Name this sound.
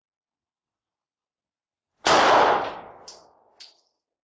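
pistol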